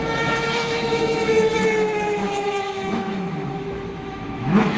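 Turismo Carretera race car's six-cylinder engine running at high revs as the car passes on track, a steady pitched tone that slowly falls in pitch. A short louder swell comes near the end.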